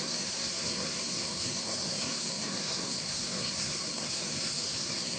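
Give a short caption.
Belt-driven sawmill band saw running steadily under its electric motor, a loud, continuous hiss and whine that is strongest high up.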